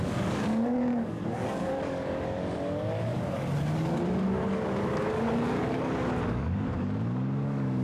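Performance car engines revving hard as the cars accelerate away one after another, the engine notes rising and falling. About two-thirds of the way in, one deep engine note climbs sharply and is held at high revs, wavering.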